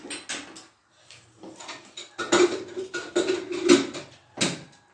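A metal offering plate being handled, giving a string of short, irregular clatters and knocks with brief pauses between them.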